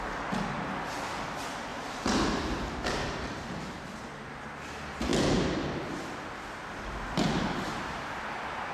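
Bodies landing on tatami mats as partners are thrown and take breakfalls: a few heavy thuds echoing in a large hall, the loudest about halfway through, with lighter knocks between them.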